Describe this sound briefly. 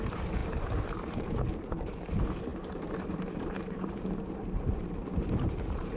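Steady wind buffeting the microphone of a moving mountain bike, with a low rumble from the bike rolling over rough dirt trail.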